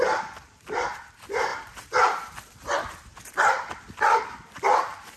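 American bully puppies barking repeatedly in short, evenly spaced barks, about one every two-thirds of a second, while tugging on a rope toy.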